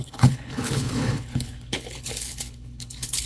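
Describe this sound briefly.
Loose jewelry clinking and rattling as hands dig through a bucket of it and pull pieces out, on and off with short pauses.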